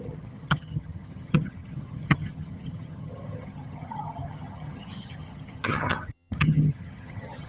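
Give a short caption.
Steady high-pitched drone of insects in the surrounding grass and trees.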